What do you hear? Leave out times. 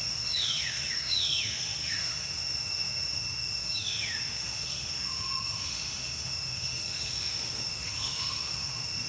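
Forest ambience: insects drone in a steady high even tone while birds give many short whistled calls that sweep downward in pitch, scattered through the whole stretch, over a low steady rumble.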